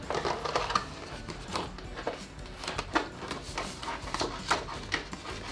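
Handling noises: a sheet of card rustling as it is wrapped around an empty plastic milk bottle, with sheets of paper shuffled and irregular small taps and knocks.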